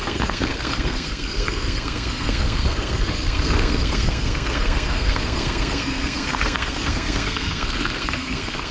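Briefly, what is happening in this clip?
Canyon Strive enduro mountain bike running fast down a dirt forest trail, heard from a camera on the bike or rider: steady wind rush on the microphone mixed with tyres rolling over dirt, and the bike rattling, with a few sharp knocks over bumps.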